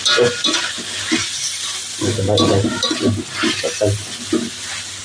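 Metal slotted spatula scraping and knocking against an aluminium wok while mangrove clam meat, onion and spring onion sizzle in a spicy soy-sauce stir-fry. The strokes come irregularly over a steady hiss.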